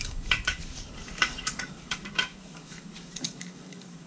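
Scattered light metallic clicks and clinks of hand tools: a socket and pliers being set onto the drive sprocket nut of an 80cc bicycle engine.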